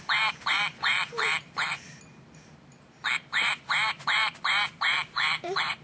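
A quacking toy duck playing a run of short quacks, about three a second, then pausing for about a second before a second, similar run.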